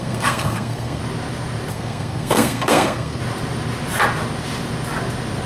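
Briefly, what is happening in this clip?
Thin 16-gauge cold-rolled sheet steel being handled and fitted on a perforated steel welding table: sharp metallic taps and knocks.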